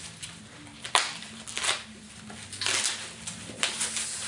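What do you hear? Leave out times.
White plastic packing wrap rustling and crinkling as a wrapped item is handled and opened, with irregular crackles and a couple of sharper clicks.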